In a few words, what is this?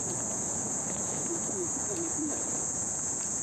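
insects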